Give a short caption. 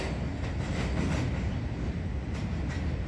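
NYC subway R68 train pulling away over track switches. The cars rumble steadily.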